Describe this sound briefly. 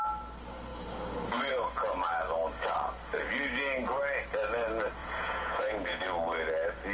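A caller's voice talking over a telephone line on a call-in broadcast, hard to make out.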